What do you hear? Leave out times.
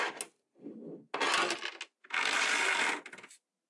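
Small magnetic balls snapping together with sharp clicks, some single and some in quick runs, broken by a few longer rattling clatters as strings of balls knock together.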